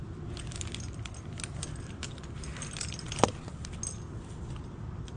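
Tree climber's gear clinking and rattling in light, scattered clicks, with one sharp click nearly three and a half seconds in.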